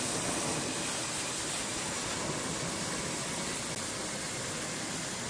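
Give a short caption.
Jet engines running on a carrier flight deck: a loud, steady rush of noise with high turbine whines that slowly fall in pitch. The sound shifts abruptly a few times.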